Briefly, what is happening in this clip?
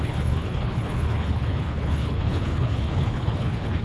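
Steady city street traffic mixed with the low running of a suburban electric train crossing the railway viaduct overhead.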